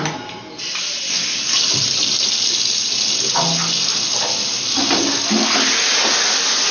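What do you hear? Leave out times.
Bathroom sink tap running, water pouring steadily into the basin.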